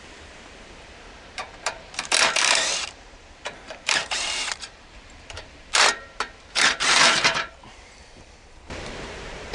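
Sharp metallic clicks and short scraping rattles in bursts a second or two apart, from the steel bracket of an Alaskan chainsaw mill being handled and adjusted. Near the end, a steady hiss of surf and wind comes in beneath them.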